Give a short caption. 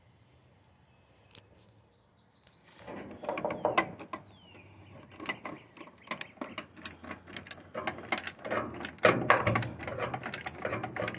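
A small socket ratchet clicking in quick runs as a 10 mm bolt on a brake master cylinder bracket is tightened.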